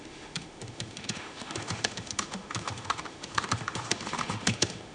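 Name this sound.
keyboard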